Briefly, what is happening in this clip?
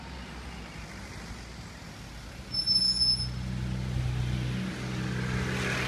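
Street traffic: motor vehicles passing with a low engine rumble.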